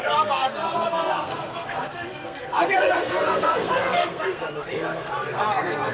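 Speech: men talking over one another in a large hall, the orator's voice coming through the microphone.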